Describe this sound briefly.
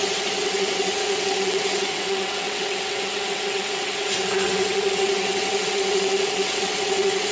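Belt grinder running with a leaf-spring steel bowie blade held against the abrasive belt.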